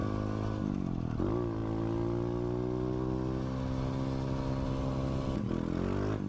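Motorcycle engine running as it is ridden: its pitch rises as it accelerates, holds, drops back about five and a half seconds in, then climbs again.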